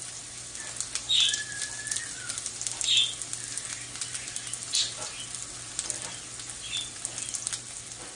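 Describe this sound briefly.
Chicken chapli kabab frying in hot oil.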